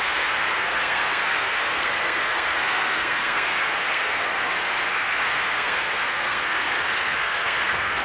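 Studio audience applauding: steady, dense clapping.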